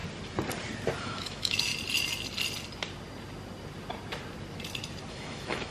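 Dry kibble rattling and clinking for about a second, about one and a half seconds in, with a few light taps before and after.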